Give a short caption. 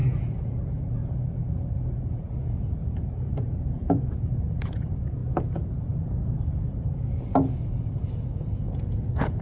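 Short plastic clicks and knocks of AeroPress coffee-maker parts being handled and set down on a wooden picnic table.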